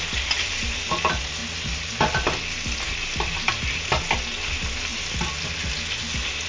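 Beef chuck short ribs sizzling in butter in a hot pan, a steady frying hiss. Tongs click and scrape against the pan and meat at scattered moments as the pieces are turned onto their sides.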